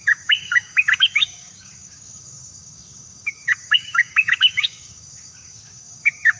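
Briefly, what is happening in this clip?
Bulbul singing.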